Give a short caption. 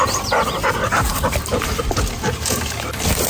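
A dog panting and moving about close to the microphone, with many short, irregular scuffing sounds.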